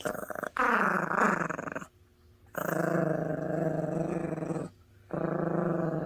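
Yorkshire Terrier play-growling with a plush toy in her mouth: a short growl, then three long, steady growls with short breaks between them.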